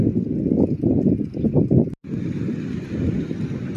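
Wind buffeting the microphone of a camera on a moving bicycle, mixed with the rumble of the tyres over the pavement. The sound cuts out for a split second just after halfway, then goes on steadier.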